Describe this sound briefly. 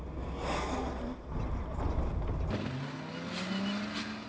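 A car driving through town, heard from inside its cabin: a steady engine and road rumble.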